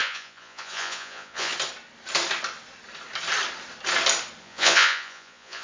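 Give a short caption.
Rod table hockey game being played.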